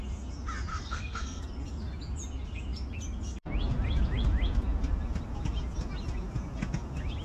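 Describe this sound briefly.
Several birds chirping and calling over a steady low rumble.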